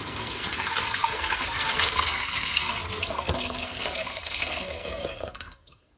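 Dandelion-flower infusion poured in a steady stream from a jug into a stainless steel pot, splashing and frothing on the liquid already in it; the pour stops about five and a half seconds in.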